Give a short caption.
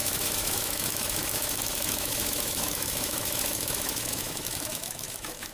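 Electric sewing machine running steadily as it stitches a seam.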